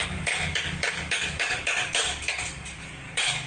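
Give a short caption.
Hammer striking metal in quick, irregular blows.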